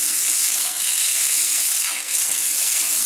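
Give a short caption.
Water pouring from a shower hose into a plastic bucket of water, a steady splashing gush.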